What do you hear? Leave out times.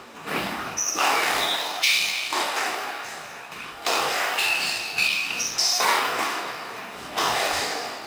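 A squash rally.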